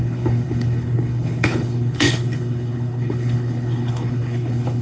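Small shellfish being eaten by hand: a few sharp clicks of shells against each other or the plate, the loudest about two seconds in, with smaller ticks, over a steady low hum.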